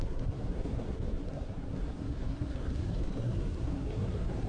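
Motorcycle riding at a steady cruise: a steady low rumble of engine, wind and road noise.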